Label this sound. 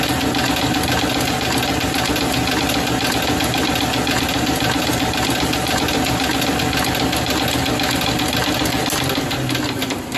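metal lathe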